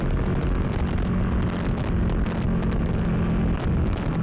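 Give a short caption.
Ducati Panigale 959's V-twin engine pulling uphill, its pitch holding, stepping and gliding up and down with the throttle and gear changes, under a steady rush of wind buffeting the camera.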